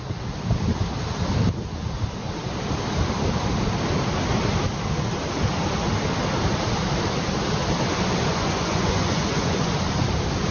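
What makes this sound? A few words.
ocean waves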